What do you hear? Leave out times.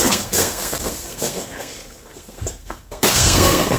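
5.45 mm AK-205 short-barrelled rifle firing 7N6 rounds through a BRT gas-relief muzzle can: a string of loud shots, each ringing on in the enclosed room.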